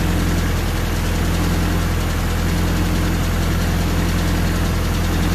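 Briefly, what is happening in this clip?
Honda D16Y8 1.6-litre SOHC VTEC four-cylinder running at idle.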